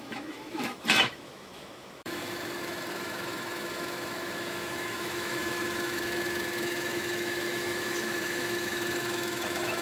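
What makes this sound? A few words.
frying pan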